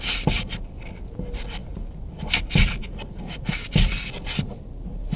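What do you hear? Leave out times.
Paper yarn rustling and scratching in short, irregular strokes as it is worked with a crochet hook and pulled through the stitches, with a few soft ticks along the way.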